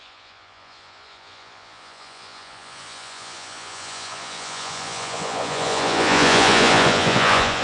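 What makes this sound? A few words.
passing train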